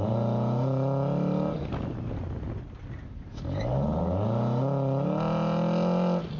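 A 2000 Toyota RAV4's engine revving hard under acceleration, twice. Each time the pitch climbs and holds, then drops away, and the second rev cuts off sharply near the end.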